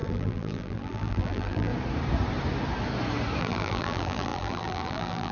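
Steady low running rumble and road noise of a Hino Blue Ribbon City Hybrid diesel-hybrid city bus, heard from inside while it drives.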